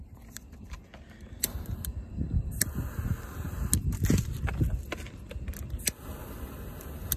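Handling noise from a phone being carried and moved about: a low rumble with scattered clicks and scrapes, getting busier and louder about one and a half to two and a half seconds in.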